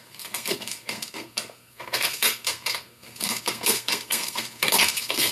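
Aluminium-foil dryer vent tubing and its metal clamp being worked by hand and with a screwdriver at a coupling: rapid, irregular clicks and crinkles, busier in the second half.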